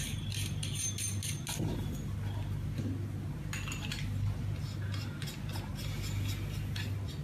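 Small metal parts of an e-hookah pen being screwed together by hand: runs of light metallic clicks and scraping from the threads, in three bursts, with a soft knock about one and a half seconds in. A steady low hum lies underneath.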